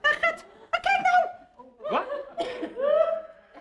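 Studio audience laughing in several short bursts.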